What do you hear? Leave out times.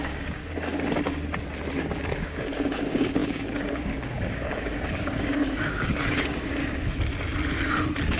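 Mountain bike descending a rocky dirt trail: tyres crunching over gravel and stones, with frequent knocks and rattles from the bike over bumps and a steady rumble of wind noise.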